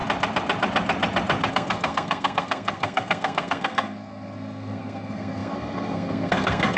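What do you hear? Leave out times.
Hydraulic rock breaker on a Hyundai 210LC-7 excavator hammering rock in rapid, evenly spaced blows over the steady running of the excavator's diesel engine.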